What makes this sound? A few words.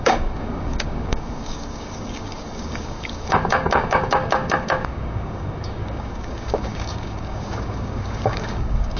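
food chopping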